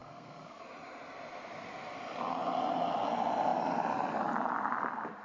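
A motorboat engine running, growing louder, then loudest for about three seconds before it drops off sharply a little after four and a half seconds in.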